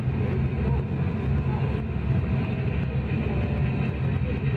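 Locomotive cab simulator playing a steady low rumble of train running sounds, with a low hum underneath.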